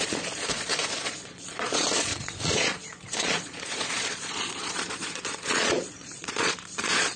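Thin black plastic shipping bag being torn open by hand, crinkling, with several short rips.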